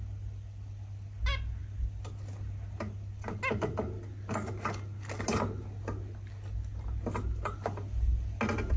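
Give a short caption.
Zebra finches giving short, nasal calls in quick, irregular bursts over a steady low hum.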